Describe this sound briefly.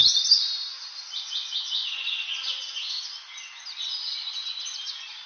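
Small birds chirping and twittering in a busy run of quick, high notes, many of them sliding down in pitch.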